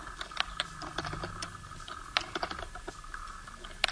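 Typing on a computer keyboard: a run of irregular, quick key clicks.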